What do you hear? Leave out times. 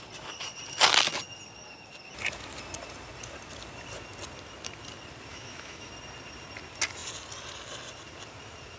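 Small dry twigs and sticks being handled and broken for a wood stove fire, with a few sharp cracks and crackles.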